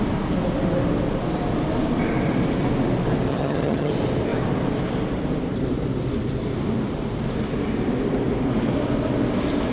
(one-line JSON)
{"title": "Westminster Abbey - Chapter House. - Chapter House, Westminster Abbey", "date": "2017-06-22 12:25:00", "description": "Includes a lovely few moments near the end. A group of small boys, one of whom has hiccups, start giggling due to the noise their friend is making in this otherwise quiet place. A lovely addition.", "latitude": "51.50", "longitude": "-0.13", "altitude": "14", "timezone": "Europe/London"}